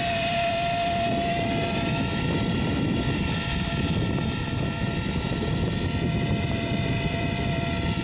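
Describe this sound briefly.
Blade 300 CFX electric RC helicopter in flight: a steady high whine from its motor and spinning rotor, with overtones that waver up and down as it moves about.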